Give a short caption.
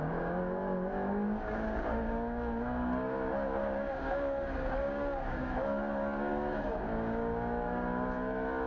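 Ferrari F430 GT3's V8 engine heard from inside the cockpit, revving hard through the gears: the pitch climbs again and again and breaks at each gear change, and it drops as the car brakes for corners.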